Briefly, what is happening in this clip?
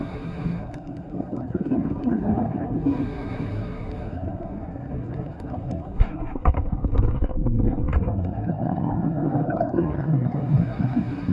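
Scuba diver breathing through a regulator underwater.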